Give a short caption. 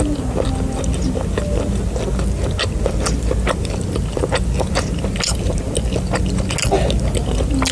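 Close-miked chewing of pork adobo and rice, with sharp, irregular mouth clicks and smacks over a steady low hum.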